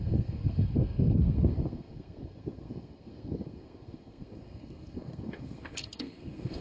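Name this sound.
microphone noise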